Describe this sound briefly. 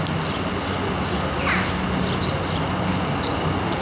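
Outdoor ambience: a steady low hum with a few short, falling high-pitched calls scattered through it.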